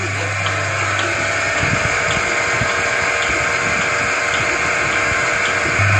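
Milking machine running: the vacuum pump's steady hum and hiss, with the pulsator clicking about twice a second. The hum grows louder near the end.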